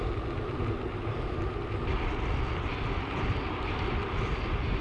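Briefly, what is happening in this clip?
Steady rush of wind and road noise from a road bicycle riding at speed, buffeting the camera microphone.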